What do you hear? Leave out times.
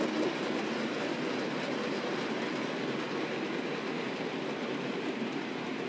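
OO gauge model train, a rake of hopper wagons behind a Hornby Class 56, rolling along the model track with a steady running clatter of wheels on rail.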